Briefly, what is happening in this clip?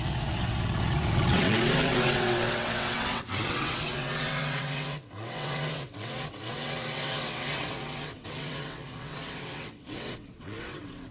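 Mega truck engine revving hard over and over, the pitch climbing and falling with each rev.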